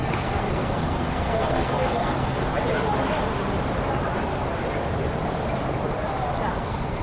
El Dorado, Panamá, Panama - Ambiente mercado chino, domingos
Todos los domingos se crea un mini mercado Chino donde casi todos los Chinos se suplen de alimentos frescos, gallinas vivas, patos vivos, legumbres etc...
19 March 2016, 06:35